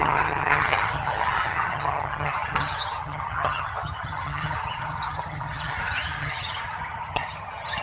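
Small kick scooter's wheels rolling over a concrete skate-park surface: a rough hiss that is loudest about half a second in and fades as the scooter moves away, with a few light clicks.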